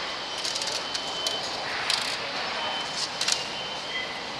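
Busy city ambience picked up by a body-worn camera while walking: a steady background of traffic and indistinct voices, with a faint steady high tone and scattered clicks and rustles.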